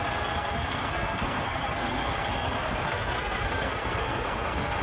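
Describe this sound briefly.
Warmed-up 12.7-litre Detroit Series 60 inline-six diesel idling steadily.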